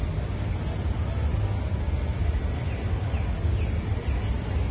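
Outdoor street ambience: a steady low rumble of traffic and wind on the microphone, with a few faint short high chirps about three seconds in.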